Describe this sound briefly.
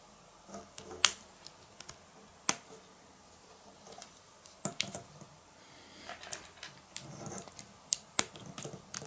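Plastic K'nex rods and connectors clicking as they are snapped together and handled.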